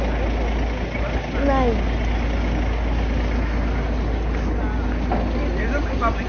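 Street traffic noise with a double-decker tour bus running close by, over a steady low rumble, with scattered voices in the background.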